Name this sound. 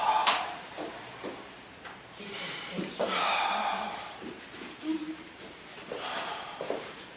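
breathing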